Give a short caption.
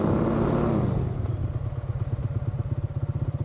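Small aircraft engine running through the landing with heavy wind noise.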